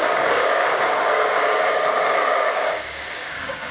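Electric jigsaw cutting through a glued pine worktop, making the sink cut-out. The cut stops about three seconds in, and the sound drops sharply and fades after that.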